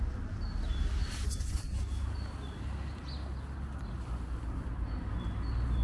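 A small bird repeating a high two-note chirp about three times a second, in two runs, over a steady low rumble. A brief rustle about one and a half seconds in.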